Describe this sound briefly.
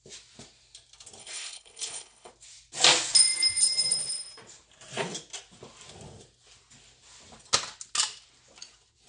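Scattered metal clinks and clanks as bolts and tools are handled against the car's driveshaft parts.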